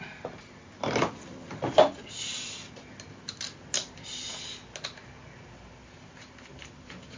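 Clicks and metal knocks of hand work on a Honda Dio scooter's rear wheel, with two louder knocks about a second and a half and one and a half seconds in and two short hisses soon after, then scattered lighter clicks.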